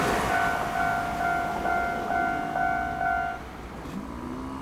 景美村, Sioulin Township - Train traveling through
In the railway level crossing, Train traveling through, The weather is very hot
Zoom H6 MS+Rode NT4